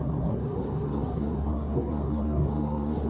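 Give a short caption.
Brushless motors and propellers of a landed hexacopter (six 750Kv Turnigy motors with 10-inch props) turning at idle: a steady low hum, slowly growing a little louder.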